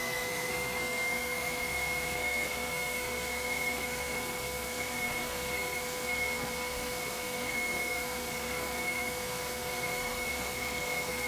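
Cessna 182P's Continental IO-550 engine and propeller running steadily at taxi power before takeoff, heard from inside the cabin. A steady high whine rides over the drone, levelling off early and starting to drop at the very end.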